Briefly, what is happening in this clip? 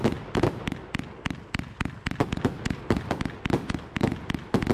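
Funke Shock Wave F3 fireworks cake firing its 38 mm shots.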